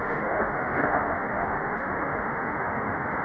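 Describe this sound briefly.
Steady hiss from a ham radio receiver on the MO-122 (MESAT1) satellite's single-sideband downlink, held below about 2 kHz by the receiver's filter, with faint wavering traces of weak signals now and then.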